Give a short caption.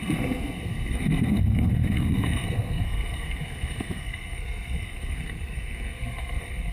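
Muffled underwater water noise picked up through a waterproof camera housing.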